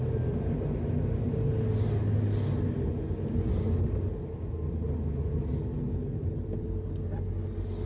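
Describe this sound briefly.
Car engine running and tyre and road noise while driving slowly in traffic.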